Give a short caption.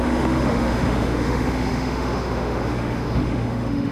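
Diesel engine of a 2016 JCB 260 skid steer loader running while the machine drives and turns, its pitch rising and falling with the throttle.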